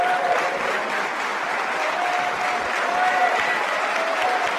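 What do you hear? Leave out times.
Audience applauding steadily in a concert hall.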